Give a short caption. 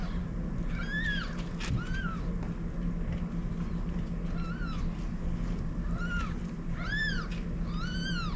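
Newborn kittens mewing.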